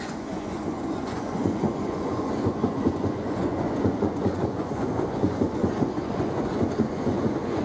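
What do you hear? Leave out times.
Southeastern electric multiple-unit trains passing through the station: steady rolling noise with wheels clattering over rail joints, first from a Class 465 Networker.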